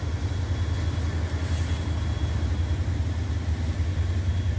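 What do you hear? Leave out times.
Norfolk Southern GE AC44C6M diesel-electric locomotives, with their 16-cylinder GE FDL diesel engines, passing slowly at close range with a steady low drone as they pull the stalled train.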